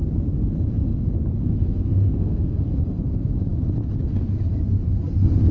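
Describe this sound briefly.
BMW R1200GS flat-twin motorcycle under way.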